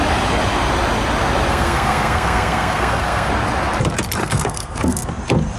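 Steady rushing background noise, then from about four seconds in a bunch of keys jangling with sharp clicks as a van's door handle is pulled.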